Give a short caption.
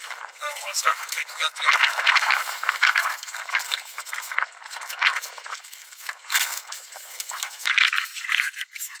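Propane tanks being disconnected and lifted off a travel trailer's tongue: repeated metal clinks, jingles and scrapes from the tank valves, regulator fittings and hold-down, over a low rumble.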